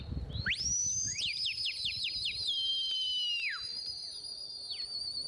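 Several people whistling loudly at once. There are short high whistles, then from about a second in a tangle of rising and falling glides and a warbling trill, with one long held note that carries on. This is pigeon fanciers' whistling to the flock circling overhead.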